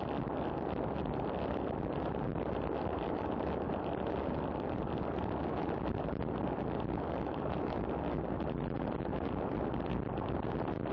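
Steady rush of wind over the microphone of a bicycle-mounted camera on a fast descent at about 55–60 km/h.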